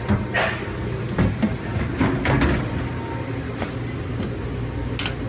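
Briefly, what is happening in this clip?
Metal kitchenware clinking and knocking, from a bowl and mesh strainer being handled, over a steady low hum.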